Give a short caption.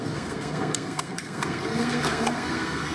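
Steady machine-like hum.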